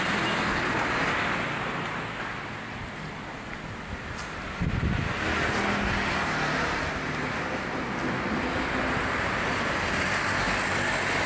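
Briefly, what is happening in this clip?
Road traffic passing close by.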